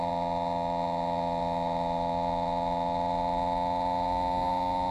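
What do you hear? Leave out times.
Two-stroke bicycle engine kit with an AF80 crank and 49 mm cylinder running under load at a steady pitch while cruising.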